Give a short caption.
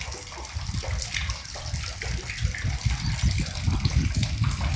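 Steady rush of water from an overflowing lake, with irregular low rumbles underneath.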